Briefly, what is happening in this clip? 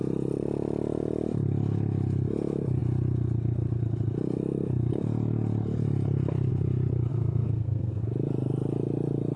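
125 cc pit bike engine running under load, its revs rising and falling again and again as the throttle is opened and eased off, with rattling from the bike over rough ground.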